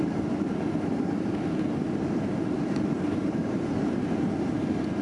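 Steady rumble inside the cabin of a Boeing 737-400 rolling out on the runway after landing, its CFM56 engines running.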